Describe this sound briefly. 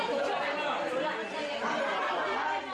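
Many voices talking over one another: lively group chatter in a large room.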